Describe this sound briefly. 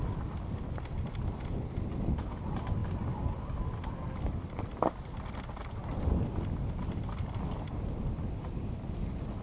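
Mountain bike running fast down a dirt singletrack: steady wind noise on the ride camera's microphone mixed with the bike's rattle and tyre noise over rough ground.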